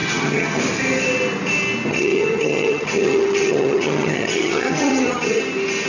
Pizzeria Santa Lucia, Sedanplatz 3, Wiesbaden
Wiesbaden, Germany